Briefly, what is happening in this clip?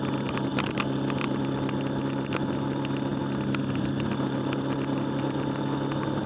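Motorcycle engine running steadily at cruising speed.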